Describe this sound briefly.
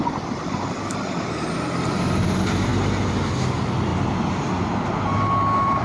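Street traffic and vehicle engines running.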